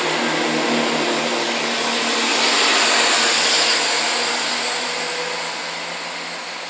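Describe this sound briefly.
Class 170 Turbostar diesel multiple unit (two units coupled) pulling out of the station past the listener. Its diesel engines give a pulsing note under the wheel and rail noise.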